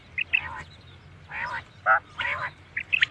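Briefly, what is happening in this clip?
Common quail calling: an irregular string of short, sharp high notes, some in quick pairs or threes, with a few longer, lower calls in between.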